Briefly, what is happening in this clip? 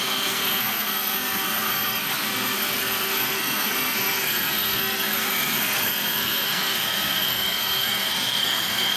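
DeWalt DWP611 compact router spinning on an X-Carve CNC machine as it carves wood, a steady whine with a few held tones.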